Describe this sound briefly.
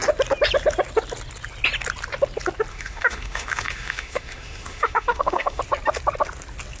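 A flock of Serama bantam chickens clucking, in repeated bursts of quick, chattering notes.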